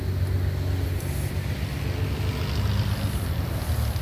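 Low, steady rumble of an approaching diesel train locomotive.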